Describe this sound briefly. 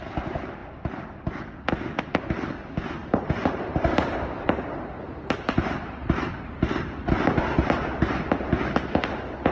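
Aerial fireworks going off in a dense barrage.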